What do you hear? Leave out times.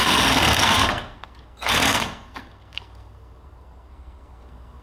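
DeWalt cordless reciprocating saw cutting through a Humminbird Mega 360 transducer shaft to shorten it, running in loud stop-start bursts.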